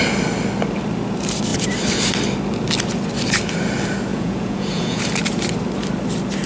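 Plastic camcorder battery packs handled in the hands: soft, faint scraping and rubbing of hard plastic, with a couple of light clicks partway through.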